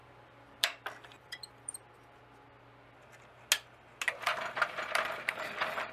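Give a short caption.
Power hacksaw running with a steady motor hum.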